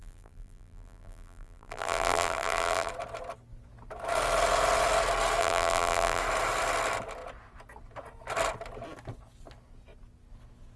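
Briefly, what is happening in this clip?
Bernina B 770 Quilter's Edition sewing machine stitching a quarter-inch seam through a pair of fabric Dresden blades, in runs.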